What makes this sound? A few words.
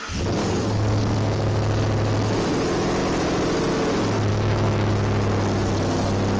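truck engine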